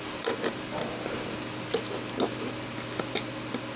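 A metal crochet hook clicking and tapping against the plastic pegs and rubber bands of a loom as the bands are lifted over. About seven short, light clicks come at irregular intervals.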